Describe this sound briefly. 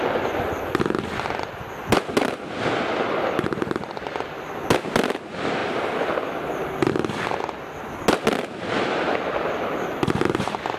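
Total FX Trafalgar combined firework cake firing.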